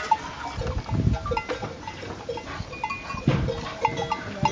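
Sheep in a pen: small bells clink now and then, with a couple of dull thumps as the animals shift about.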